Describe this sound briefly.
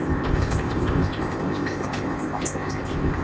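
Breaded chicken cutlets deep-frying in hot oil: a steady sizzle with small crackles and pops scattered through it.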